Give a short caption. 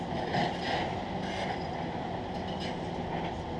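A reversing alarm on site machinery beeping in an even rhythm over a steady heavy-machinery rumble.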